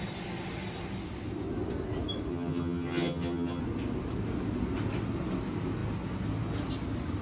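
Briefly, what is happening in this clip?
Steady low rumble and hiss of an airliner cabin's air system at the gate.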